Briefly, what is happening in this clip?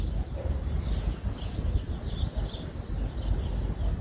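Small birds chirping over and over, many short high falling notes, above a low steady rumble that slowly grows louder.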